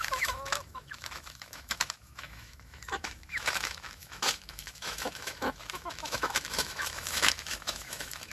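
Several hens clucking while they peck food off newspaper, with quick sharp taps and rustles of beaks striking the paper between the calls.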